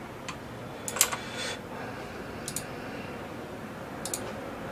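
A few scattered computer keyboard and mouse clicks, with a quick cluster about a second in, over a faint steady room hiss.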